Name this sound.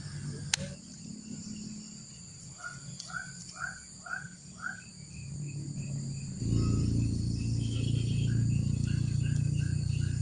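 insects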